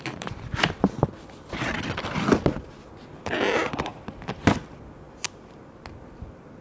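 Handling of a SIM card pack: a plastic wrapper crinkles and card and paper rustle. Sharp clicks come from the plastic SIM card as the SIM is pressed out of its frame, the loudest snap about four and a half seconds in.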